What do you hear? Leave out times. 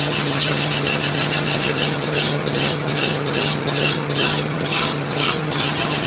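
A small stainless-steel wire brush scrubs with light pressure up and down the aluminium fins of a Haier window air conditioner's condenser coil, making a continuous scraping rasp as it works packed dirt out from between the fins.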